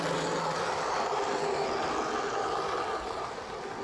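00-gauge model trains running on a layout: a steady whirr of small motors and wheels on the rails.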